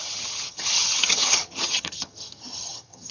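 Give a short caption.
A sheet of paper being folded in half and creased by hand.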